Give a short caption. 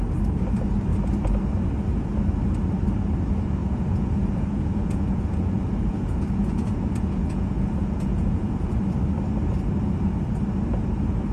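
Cabin noise inside a taxiing Boeing 737-800: the CFM56-7B engines at idle and the wheels rolling over the concrete taxiway give a steady hum and low rumble.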